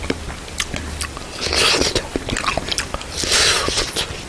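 Close-miked chewing of fresh strawberries: faint wet mouth clicks, with two longer stretches of chewing a little under two seconds in and about three and a half seconds in.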